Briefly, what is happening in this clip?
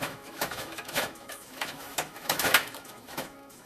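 STIGA table hockey game in play.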